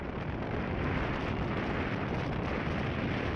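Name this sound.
wind noise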